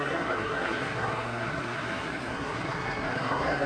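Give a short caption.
Helicopter hovering overhead: a steady, loud rotor and engine drone.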